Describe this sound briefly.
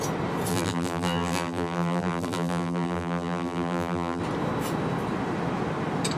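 Steady rushing cabin noise of an Airbus A350 airliner in flight, with a faint steady whine. Over it come scattered light clinks of a metal spoon against a china soup bowl and plates.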